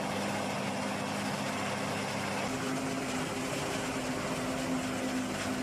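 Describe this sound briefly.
Self-propelled forage harvester chopping maize, with tractors pulling tipping trailers alongside, all running at work.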